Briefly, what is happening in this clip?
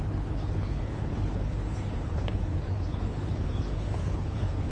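Steady low rumble of motor-vehicle noise, with faint scattered ticks and short chirps above it.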